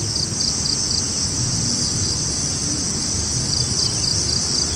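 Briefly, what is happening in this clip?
Insects trilling in a steady, high-pitched chorus, a fast continuous pulsing that never lets up, with a low rumble underneath.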